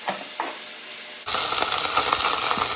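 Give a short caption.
A kitchen knife chopping an onion on a wooden cutting board: a dozen or so sharp knocks at uneven intervals.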